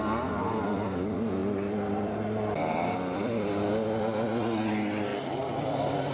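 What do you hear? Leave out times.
Sidecar motocross outfits racing on a dirt track, their engines revving up and down as they accelerate and back off, with several engines overlapping.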